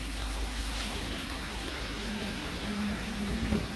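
Steady rushing background noise with a low rumble, and a faint steady hum in the second half.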